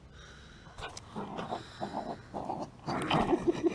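Poodle close to the microphone: light rustling and clicks, then about three seconds in a louder huff followed by a run of short, evenly spaced grunts, around five a second.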